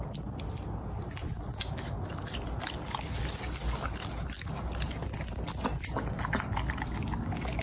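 Chocolate Labrador puppy chewing a soft piece of food close to the microphone: many quick, irregular wet chewing clicks over a low steady hum. It stops abruptly just before the end.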